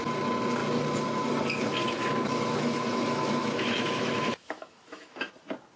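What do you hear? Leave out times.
Electric drill with a twist bit boring through a metal strip into MDF, its motor running with a steady whine.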